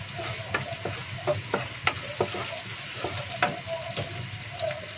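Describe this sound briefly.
Chopped garlic sizzling in hot oil in a non-stick wok, stirred with a wooden spatula that knocks against the pan at irregular moments. The garlic is being sautéed until fragrant, the first step before the vegetables go in.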